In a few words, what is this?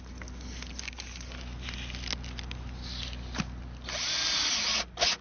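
miter saw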